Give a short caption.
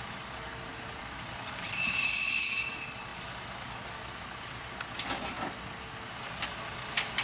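Steady engine running under a series of sharp metal clanks as the crane's lifting magnet, hung with scrap tie plates and spikes, is worked over the rails.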